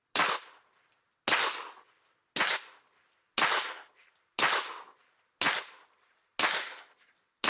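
Beretta APX A1 Tactical 9mm pistol fired suppressed through a Rugged Obsidian 45 suppressor: nine shots, evenly paced about one a second. The pistol cycles every round on its standard recoil spring.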